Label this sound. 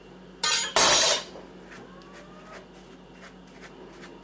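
kitchen knife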